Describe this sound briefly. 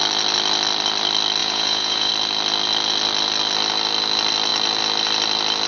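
Corded rotary hammer with a core bit boring into a brick wall, running steadily under load.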